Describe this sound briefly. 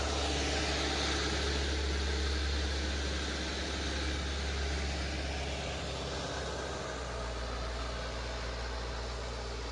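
Zetor 6718 tractor's diesel engine running steadily as it pushes snow with a front plough blade.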